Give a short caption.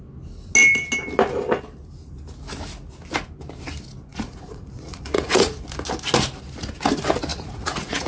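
Ceramic bowls being handled and unpacked.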